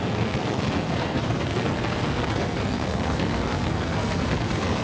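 A quadcopter's four brushless motors and propellers running steadily, heard from the onboard action camera, with wind rushing over the camera's microphone and mostly covering the motor hum.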